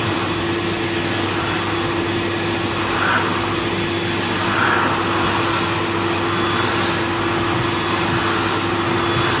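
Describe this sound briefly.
1987 Hoover Sensotronic S3360 cylinder vacuum cleaner running with a steady motor whine and rush of suction air.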